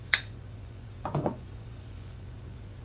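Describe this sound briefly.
Handling noises from a bare Kawasaki ZX-10R engine being gripped on a workbench to turn the crankshaft.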